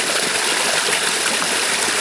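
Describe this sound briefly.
Shallow water rushing and churning over stones, a steady unbroken wash of foamy water.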